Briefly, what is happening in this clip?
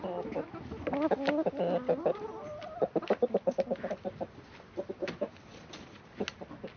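Chickens clucking and calling, with frequent sharp clicks.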